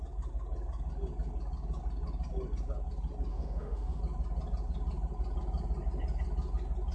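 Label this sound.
truck engine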